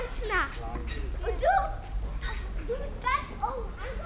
walk over the place at the set up of the annual fall kermess in the center of the city
soundmap nrw - social ambiences and topographic field recordings